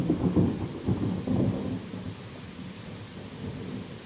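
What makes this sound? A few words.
thunder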